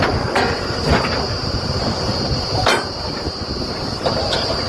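Truck-mounted borewell drilling rig running steadily with a constant high whine, overlaid by several sharp metal clanks from the drill head and pipe work, the loudest about three seconds in.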